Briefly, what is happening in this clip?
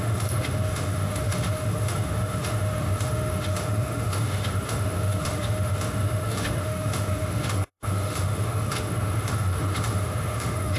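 Diesel heater clicking away steadily in the background, with a steady hum and faint whine under the ticks.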